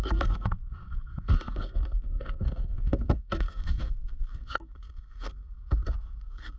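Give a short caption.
Wind buffeting the microphone of a camera mounted on a swaying fishing rod.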